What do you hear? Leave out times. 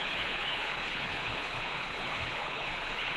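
Steady outdoor background noise at a nest-cam microphone.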